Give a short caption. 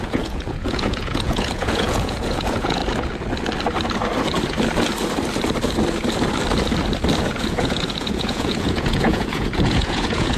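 Mountain bike being ridden down a rough trail: tyres rolling over dirt and the bike rattling and knocking over bumps, with wind rushing over the microphone.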